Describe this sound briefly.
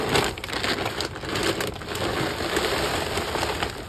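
Dry dog kibble pouring from its bag into a hard plastic Vittles Vault storage container: a continuous rattling pour that swells and eases, broken by several spells of quick clattering.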